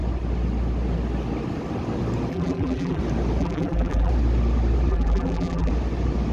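Steady low hum and rumble of a Kobe Municipal Subway 6000-series train standing at the platform with its onboard equipment running, with a brief thump right at the start.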